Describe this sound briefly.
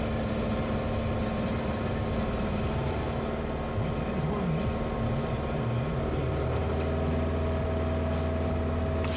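Chevy Cobalt's 2.2-litre four-cylinder engine idling steadily while it warms up toward operating temperature for an idle relearn.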